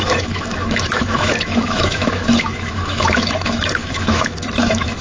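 Water running into a sink where crappie fillets are soaking, with small splashes and wet clicks as the fillets are handled in it.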